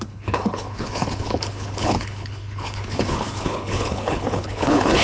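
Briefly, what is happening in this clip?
A person clambering through an attic.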